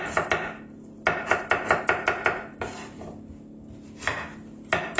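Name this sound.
knife chopping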